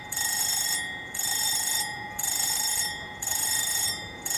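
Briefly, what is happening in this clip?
WSSB level crossing's electric warning bells ringing in a steady pulsing rhythm, warning that a train is coming.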